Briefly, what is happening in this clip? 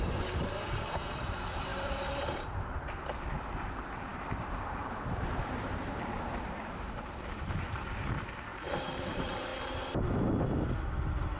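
A modded Razor MX650 electric dirt bike riding at speed, heard as wind rushing over the microphone and tyre noise, with a faint motor whine at times. The sound shifts abruptly a few times.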